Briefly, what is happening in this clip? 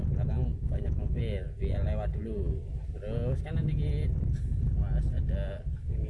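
Steady low rumble of a car being driven, heard from inside the cabin, with voices talking on and off over it.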